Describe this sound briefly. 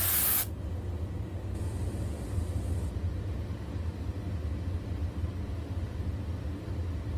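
Steam jet from an Optima CMF diesel steamer's hand gun blasting onto an air-conditioner coil: a loud spurt as it opens.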